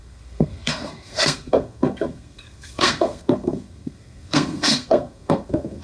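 Mini hockey stick stickhandling a small ball on a hardwood floor: a dozen or so sharp taps and clacks of the stick blade on the ball and floor, coming in quick irregular clusters.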